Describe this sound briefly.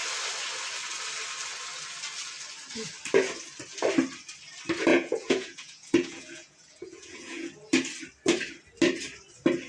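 Yogurt-marinated chicken pieces sizzling in hot oil in a stainless-steel wok.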